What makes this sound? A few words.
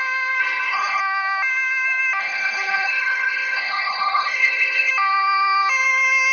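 ambulance siren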